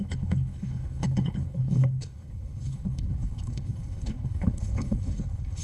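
Ratchet wrench clicking in short runs as a bolt on a power steering pump is tightened, over a steady low hum. Near the end comes one brief, louder scrape.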